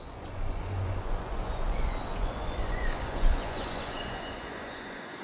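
Outdoor ambience: scattered faint bird chirps and short whistles over a low, uneven rumble, with one louder bump about three seconds in.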